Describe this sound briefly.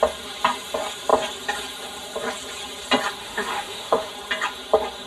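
Pork pieces frying in a honeycomb-pattern stainless steel wok, a steady sizzle with the sauce in, while a spatula stirs and tosses them.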